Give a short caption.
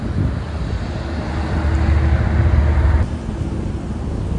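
Outdoor ambience: wind buffeting the microphone over a steady low rumble.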